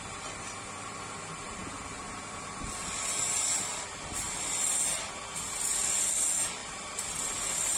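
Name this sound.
woodworking tool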